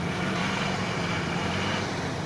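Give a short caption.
UAZ off-roader's engine running under load as it crawls through marsh water.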